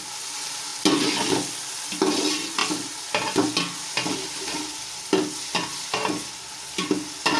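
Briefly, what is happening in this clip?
Sliced onions sizzling in hot oil in a metal pot, nearly golden, with a perforated steel skimmer stirring and scraping against the pot in many short, quick strokes.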